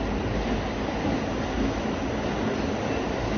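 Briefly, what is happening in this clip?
An R46 subway car running along the track, heard from inside the car: a steady rumble of wheels and running gear.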